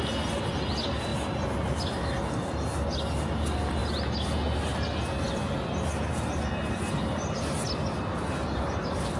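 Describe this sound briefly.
Outdoor background noise: a steady low rumble and a faint steady hum, with small birds chirping on and off throughout.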